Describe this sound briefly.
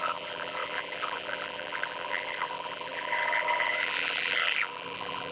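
Bandsaw running with a steady hum while its blade cuts through a thick slab of cherry, a rasping cut.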